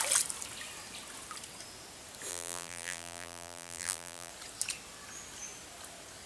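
Wet cast net being drawn in by hand at the water's edge: a brief splash of water at the start, then faint, scattered drips and small splashes.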